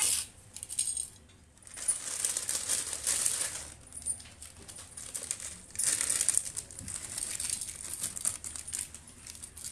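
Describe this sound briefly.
Plastic wrapper of a Maggi instant-noodle packet crinkling and rustling in irregular bursts as it is handled and opened, with a few light metallic clinks against a steel plate.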